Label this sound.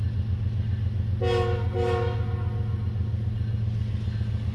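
diesel locomotive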